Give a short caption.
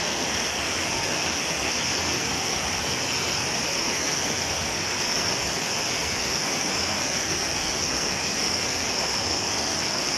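Steady natural ambience at a spring pool: an even rushing hiss like running water, with a constant high-pitched band over it that does not change.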